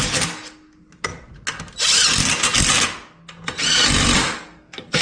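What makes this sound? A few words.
cordless drill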